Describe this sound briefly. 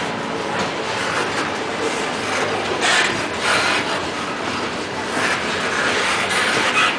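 Open-top steel coal cars of a Norfolk Southern unit coal train rolling past close by: the steady rumble and rattle of steel wheels on the rails.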